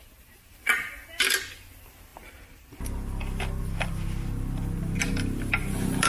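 Sharp metal clinks of a wrench on nuts as a steel mounting plate is bolted onto a diesel parking heater. About two and a half seconds in, a steady low hum starts, with light clicks over it as a hose clamp and duct are handled.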